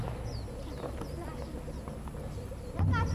中城國小, Yuli Township - A group of children
A group of children in the playground, Traffic Sound, Birdsong
Zoom H2n MS +XY